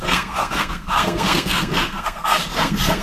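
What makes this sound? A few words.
paintbrush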